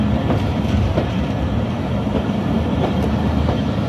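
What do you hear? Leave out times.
Train running along the track.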